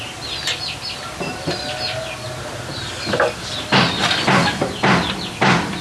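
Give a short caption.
A chicken clucking.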